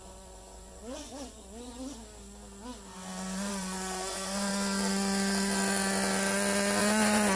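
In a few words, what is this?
nitro RC engine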